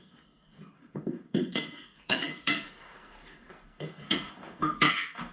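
Knife and fork clinking and scraping on ceramic dinner plates during a meal: a string of separate sharp clinks.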